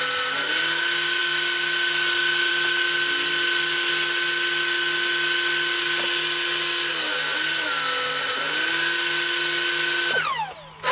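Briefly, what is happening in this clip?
Metabo TS254 table saw running with a loud, steady whine as panels are cut, the pitch sagging briefly at moments.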